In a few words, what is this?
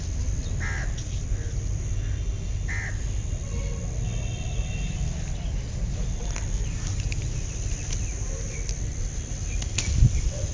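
crow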